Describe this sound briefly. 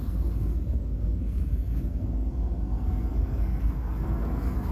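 Low rumble of wind buffeting the microphone, with outdoor traffic noise.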